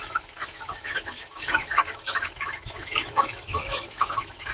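Breaded chicken pieces deep-frying in hot oil, the oil bubbling and crackling with rapid, irregular pops.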